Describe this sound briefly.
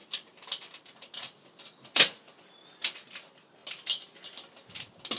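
Scattered clicks and knocks from hands handling the domed metal lid of a ProQ bullet smoker.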